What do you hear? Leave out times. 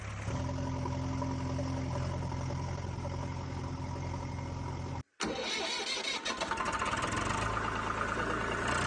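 Engine sound, a steady low idling drone.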